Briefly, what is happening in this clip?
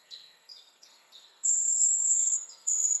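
Common starling nestling calling from its nest hole in a tree.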